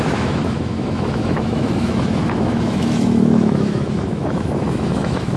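Wind buffeting the microphone of a moving motorcycle, over steady engine and road noise. An engine note swells briefly about three seconds in.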